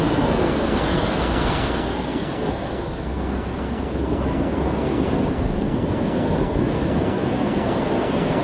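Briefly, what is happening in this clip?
Ocean surf breaking and washing on the shore in a steady hiss, with wind rumbling on the microphone.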